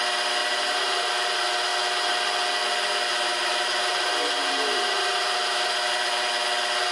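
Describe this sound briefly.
Milling machine spindle running with a steady whine as a small end mill makes the final pass along a thin brass part.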